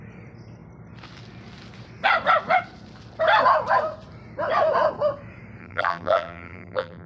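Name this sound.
dog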